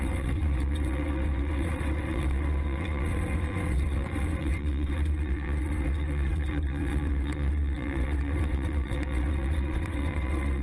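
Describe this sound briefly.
Škoda Felicia rally car's engine heard from inside the cabin under hard acceleration, loud and continuous, its pitch climbing and dropping with gear changes over a heavy low road rumble.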